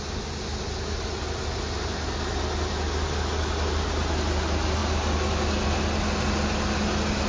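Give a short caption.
New Holland TX66 combine harvester running at working speed while unloading corn: a steady, loud engine drone with a low hum.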